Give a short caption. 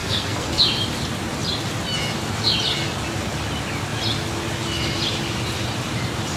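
Steady rain falling.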